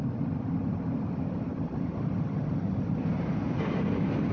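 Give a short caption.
Astra IVA metro train approaching through the tunnel and pulling into the station.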